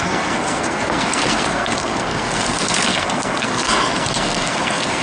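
Light wooden clicks and knocks as a cut branch is worked against a small upright stake in wet mud, over a steady outdoor hiss.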